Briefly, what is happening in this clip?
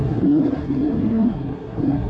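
Beta 250 two-stroke enduro motorcycle engine under way, its pitch rising and falling over and over as the throttle is opened and closed.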